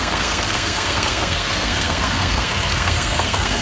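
Small garden pond waterfall splashing steadily into the pond.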